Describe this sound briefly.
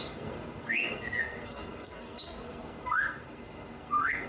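African grey parrot calling.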